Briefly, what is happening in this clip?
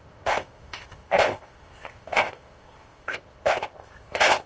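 Chef's knife chopping a bar of white chocolate on a cutting board: separate chops.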